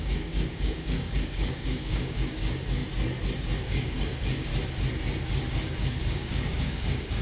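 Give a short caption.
Cammed 5.7 L HEMI V8 idling loud and rowdy, with a choppy, evenly repeating lope from its aftermarket camshaft.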